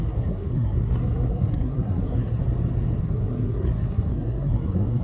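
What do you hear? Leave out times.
Steady low rumble of background noise.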